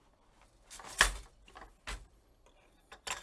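Wooden floor loom being worked: three hard wooden knocks as the treadles are changed and the beater is brought against the stick to lock it in, the loudest a little under one and a half seconds in.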